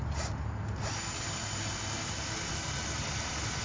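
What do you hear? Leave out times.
Handheld electric drill.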